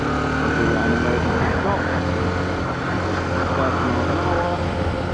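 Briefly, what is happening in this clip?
Honda CB125F's air-cooled single-cylinder engine pulling up through the gears to about 30 mph, with wind rush on the microphone.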